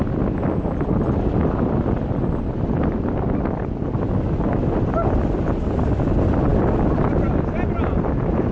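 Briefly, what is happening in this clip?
Wind buffeting the microphone over the engine and tyre noise of a safari 4x4 driving on a dirt track, rising and falling as it goes.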